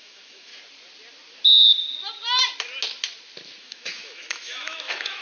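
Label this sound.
whistle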